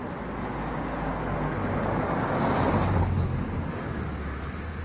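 A motor vehicle passing on the road, growing louder to a peak about three seconds in and then fading away.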